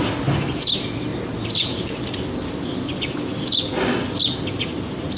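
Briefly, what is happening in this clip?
Forest songbirds chirping.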